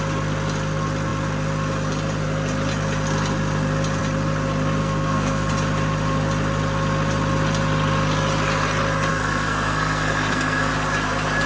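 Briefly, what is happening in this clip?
Tractor engine running at a steady speed while raking hay, a constant low hum that holds one pitch throughout.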